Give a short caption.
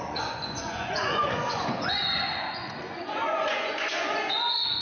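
Basketball game sounds echoing in a gym: a ball bouncing on the hardwood court under a steady mix of players' and spectators' indistinct voices and shouts.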